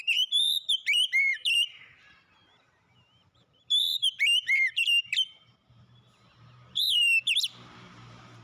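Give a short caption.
Oriental magpie-robin singing.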